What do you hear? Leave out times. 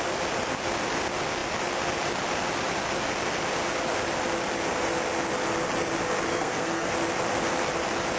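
The twin brushless electric motors and propellers of a Multiplex TwinStar II RC plane running steadily, recorded by a camera on board: two steady hums at slightly different pitches, one from each motor, under a loud rush of wind and airflow over the airframe.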